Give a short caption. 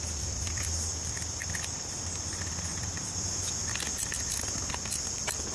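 A few sharp metallic clicks and light taps from hands and tools fitting the starter cable and its 10 mm nut onto an ATV's starter motor.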